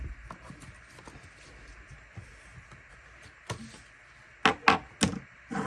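Cardboard jigsaw puzzle pieces being handled on a tabletop: light taps and clicks as pieces are picked up and set down, with three sharper taps about four and a half seconds in and a short scrape of pieces sliding near the end.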